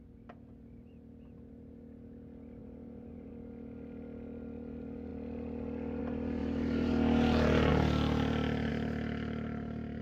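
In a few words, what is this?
vehicle engine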